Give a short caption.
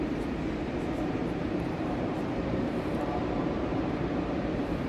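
Steady low rumble and hum of a large railway station's platforms, with trains standing at the platforms; even and unchanging, with no train passing close by.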